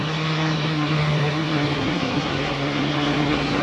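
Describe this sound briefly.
Kawasaki Versys 650's parallel-twin engine running under load as the bike rides along a gravel road, over steady wind and tyre noise.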